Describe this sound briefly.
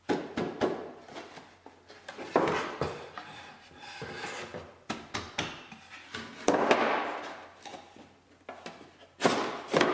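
Old wooden drawer being handled on a workbench.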